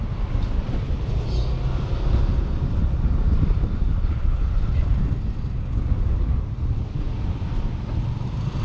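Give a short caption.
Steady low rumble of wind buffeting the microphone and a motorcycle running, heard from the rider's seat while riding along.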